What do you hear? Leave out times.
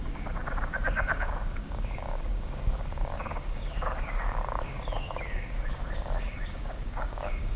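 A night chorus of frogs calling in dense overlapping pulses.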